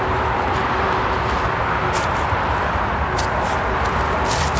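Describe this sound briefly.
Steady noise of road traffic going by, even and unbroken.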